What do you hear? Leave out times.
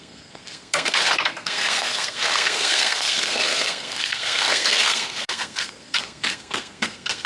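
Sand and cement being worked with hand tools: repeated gritty scraping and crunching strokes.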